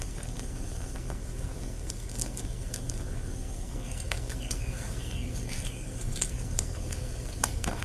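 Cat crunching dry kibble from a stainless-steel bowl: faint, irregular crunches and clicks over a steady low hum, a few louder near the end, with a few faint bird chirps in the middle.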